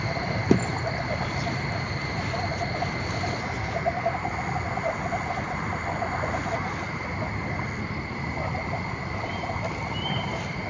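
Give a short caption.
Frog and insect chorus: a steady high trill over a warbling croaking chorus.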